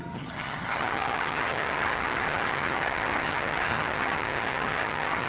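Opera-house audience applauding, swelling in about the first second as the orchestra's final chord dies away.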